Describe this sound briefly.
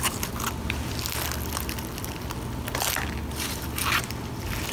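Thick, overactivated slime packed with small pebbles being squeezed and stretched by hand, giving soft, irregular crunches and crackles.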